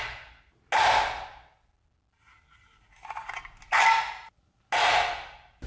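Mosin-Nagant bayonet point stabbing into thin sheet metal clamped in a vise: five sharp metallic hits, each ringing and dying away within about a second, with faint scraping between the third and fourth.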